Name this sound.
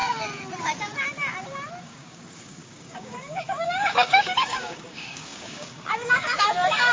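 monkey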